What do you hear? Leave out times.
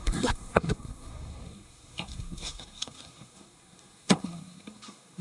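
Hand work on a hood strut's lower mounting bracket.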